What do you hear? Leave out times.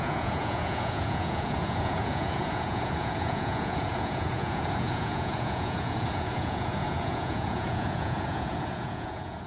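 Combine harvester running as it cuts and threshes standing rice: a loud, steady mechanical noise of engine and working machinery.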